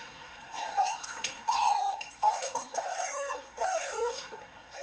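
A dog whining with a toy held in its mouth: a string of about five or six high, falling whines, each under a second long.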